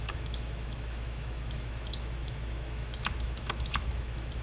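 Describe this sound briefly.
Scattered clicks of a computer mouse and keyboard keys, now single, now in quick pairs, over a steady low hum.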